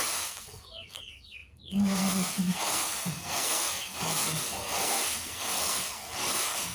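Puffed rice shaken back and forth in a large woven bamboo sieve, a rhythmic swishing rattle about three strokes every two seconds, as the roasting sand sifts out through the weave. The shaking pauses briefly about a second in.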